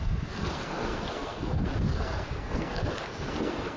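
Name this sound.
wind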